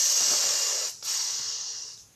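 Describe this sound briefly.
A person breathing noisily close to the microphone: a string of hissing breaths.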